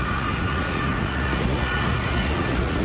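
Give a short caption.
Boeing 737-200's Pratt & Whitney JT8D turbofan engines running at taxi power.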